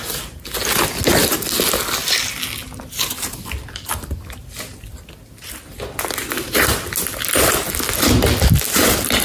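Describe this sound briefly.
Hands kneading and squeezing thick, glossy slime mixed with clay and glitter, making sticky, wet crackling clicks in bursts with short pauses.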